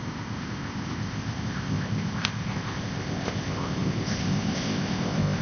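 Steady low rumble with a thin high whine above it, and a single sharp click about two seconds in.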